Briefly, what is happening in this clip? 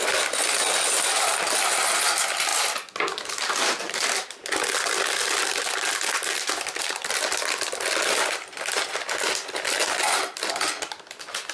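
Thin plastic bags of small plastic building bricks crinkling as they are handled and cut open with scissors, with loose bricks clattering and clinking onto a ceramic plate. The sound goes on with many sharp clicks and a few short pauses.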